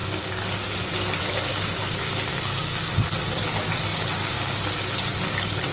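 Nimki dough pieces deep-frying in oil on low-to-medium flame: a steady, even sizzle with scattered small crackles. A spatula moves the pieces in the pan, with one light knock about two and a half seconds in.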